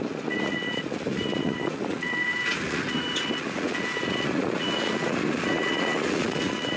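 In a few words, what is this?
dump truck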